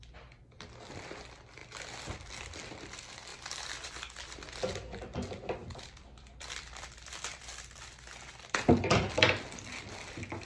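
Plastic packaging crinkling and rustling as a clear plastic bag and plastic shipping mailers are handled and rummaged through, loudest about nine seconds in.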